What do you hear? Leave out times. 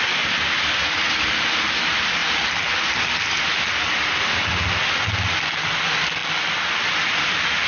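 HO-scale model trains running on Kato Unitrack: a steady rolling hiss and rattle of metal wheels and motor on the track.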